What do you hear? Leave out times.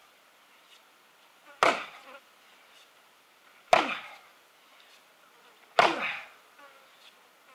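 An axe chopping a tough block of wood.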